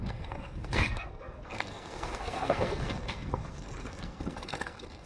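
Water splashing and sloshing against the side of a fishing boat, with a sudden sharp hit about half a second in.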